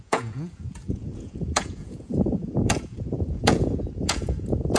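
Machete chopping into a wooden pole: sharp, separate blows, about six of them, roughly one a second.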